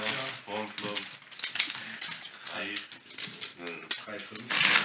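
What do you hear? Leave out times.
Players talking at a poker table, with poker chips clicking against each other as they are handled and stacked.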